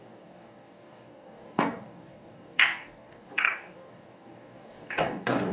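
Pool shot: the cue tip strikes the cue ball about one and a half seconds in, then two sharp ball-on-ball clicks about a second apart, then a quick run of knocks near the end as the balls collide and come off the cushions.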